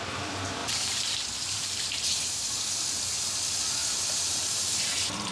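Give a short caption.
Stuffed pomfret coated in rice flour and semolina shallow-frying in hot oil on a flat pan, a steady sizzle.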